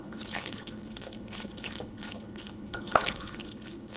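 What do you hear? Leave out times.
A fork stirring and mashing canned tuna with mayonnaise in a glass bowl.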